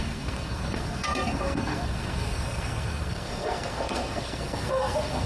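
Metal clinks and knocks from an aluminium wok lid being lifted and a stainless steel colander being handled, the loudest pair of clinks a little over half a second in and smaller ones later, over a steady low rumble.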